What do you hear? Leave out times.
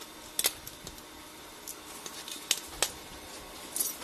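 Sharp plastic-and-metal clicks and knocks, about five scattered hits, as an HP LaserJet fuser assembly is handled and its fuser film sleeve is worked off the frame, over a faint steady hum.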